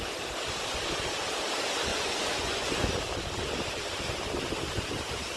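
Steady rush of sea water churning along the side of a moving cruise ship, with wind gusting on the microphone in uneven low rumbles.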